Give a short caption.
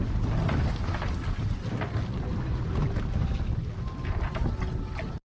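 Wind buffeting the microphone over a steady low rumble of water against the boat's hull, with a few faint small splashes and clicks.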